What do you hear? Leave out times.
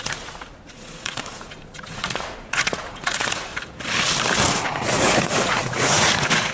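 Slalom skis scraping and chattering on firm snow through quick turns.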